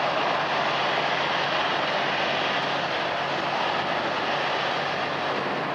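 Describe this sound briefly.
Airbus A330 airliner's jet engines running steadily at low power as it taxis on the runway: an even rush of engine noise with no sharp changes.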